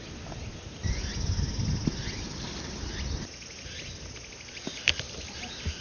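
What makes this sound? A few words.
golf shot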